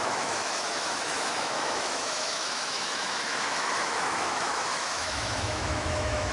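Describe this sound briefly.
Jet airliners on a rain-soaked runway: a steady rush of jet engine noise and water spray.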